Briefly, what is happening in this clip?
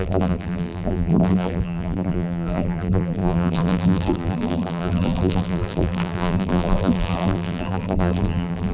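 Water lapping and slapping against a bass boat's hull over a steady low hum, with irregular knocks and thumps on the deck while a fish is fought and landed on rod and reel.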